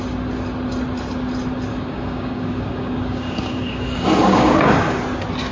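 Metal waveguide components being handled on a wooden bench: a short scrape about three and a half seconds in that ends in one sharp knock, then a few light clicks. A steady low hum runs underneath.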